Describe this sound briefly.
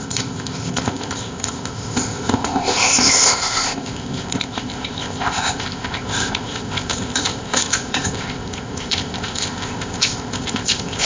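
A person chewing and biting mouthfuls of braised chicken and rice, with chopsticks and a spoon clicking against ceramic bowls. The clicks are the loudest sounds.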